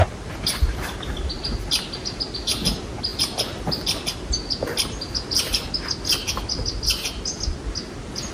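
Small birds chirping faintly: many short, high calls in quick, irregular succession. There is a soft knock near the start.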